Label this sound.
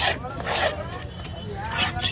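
knife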